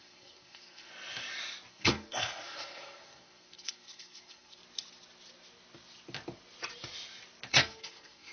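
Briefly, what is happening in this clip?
Crumpled junk-mail paper balls crinkling and crunching as they are handled and pressed onto nails in a board.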